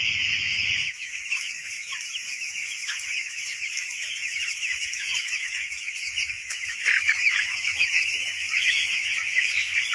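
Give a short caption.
A large flock of young broiler chickens in a poultry shed, chirping in a dense, continuous chorus; the sound changes abruptly at several points.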